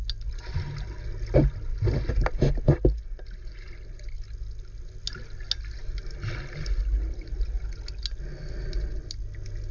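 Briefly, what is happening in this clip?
Water sloshing and gurgling around an underwater camera, a muffled, mostly low rush with scattered sharp clicks and knocks throughout.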